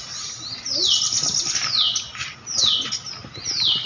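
A bird calling over and over: a short high note sliding downward, repeated about once a second, five times.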